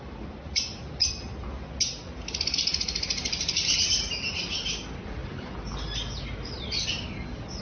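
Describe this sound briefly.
A dense chorus of many caged finches and lovebirds chirping and twittering, high sharp chirps overlapping constantly.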